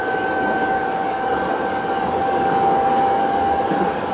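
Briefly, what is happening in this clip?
Onboard running sound of a Kobe City Subway 1000 series train: steady rumble of wheels on rail under an electric whine from its Hitachi GTO inverter drive, rising slowly in pitch as the train gathers speed.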